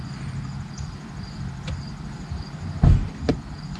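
Insects chirping in the background in a steady, evenly repeating high pattern over a low rumble, with a few light clicks and one louder low thump about three seconds in.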